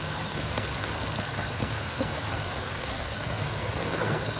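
Chicken pieces frying in soy and sweet chili sauce in a wok on high heat: a steady sizzle with small scattered pops from the bubbling sauce.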